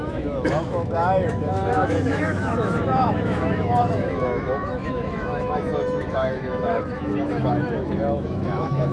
neoscenes: fiddlers at pancake breakfast
AZ, USA